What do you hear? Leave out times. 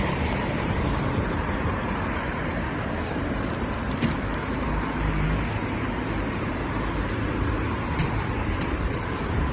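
Steady rumble of road traffic.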